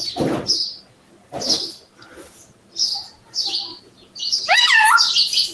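Rose-ringed parakeet giving a run of short, high chirps spaced about a second apart. About four and a half seconds in comes one louder call that rises and falls in pitch, followed by a stretch of harsh chatter.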